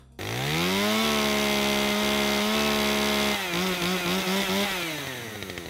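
Makita DUC353 battery chainsaw whirring for about a second, then cutting off abruptly. A Stihl two-stroke gas chainsaw follows: its engine revs up to a high steady pitch, blips a few times, then drops back to a steady idle.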